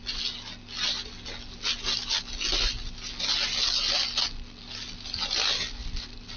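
Plastic packaging crinkling and rustling in irregular bursts as a wrapped item is handled and pulled open by hand.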